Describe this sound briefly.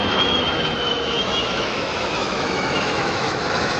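Formation of jet aircraft flying over.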